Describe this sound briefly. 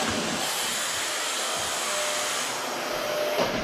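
Vacuum cleaner running steadily with a faint whine.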